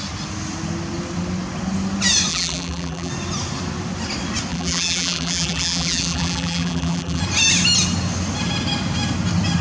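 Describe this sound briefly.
Outdoor ambience.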